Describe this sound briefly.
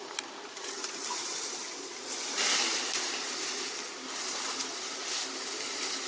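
Bamboo leaves and twigs rustling and crackling as a monkey climbs through them.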